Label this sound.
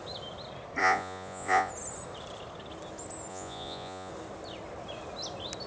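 dog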